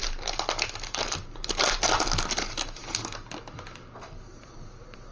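Foil wrapper of a Panini Prizm soccer card pack being torn open and crinkled by hand. A dense crackle with a louder rip about one and a half seconds in, then it dies down to a few faint rustles.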